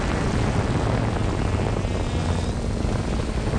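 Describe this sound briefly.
3DR Solo quadcopter's electric motors and propellers buzzing steadily, heard up close from the GoPro mounted on the drone, with a low hum whose pitch steps up and down as it manoeuvres. Some wind noise is mixed in.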